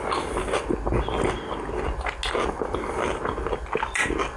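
Close-miked chewing of a mouthful of vegetable salad: soft, irregular wet mouth clicks and squelches, with a couple of sharper clicks partway through and near the end.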